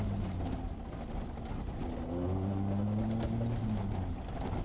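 A 4x4 rally-raid car's engine running hard on a dirt track. Its pitch climbs for about a second from halfway in, then drops away near the end, with scattered knocks from the rough surface.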